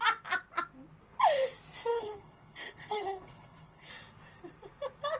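Two women laughing, a quick run of ha-ha pulses at first, then fading into scattered, quieter giggles.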